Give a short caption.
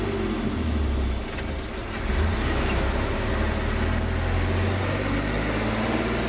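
Magirus truck engine running under way while the driver upshifts through the unsynchronised gearbox, with the engine brake applied to pull the revs down quickly between gears.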